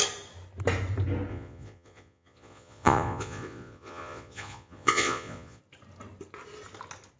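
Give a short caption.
Metal pressure cooker pot clinking and scraping as thick vegetable curry is tipped and scraped out of it into a bowl. Several separate clinks spread out.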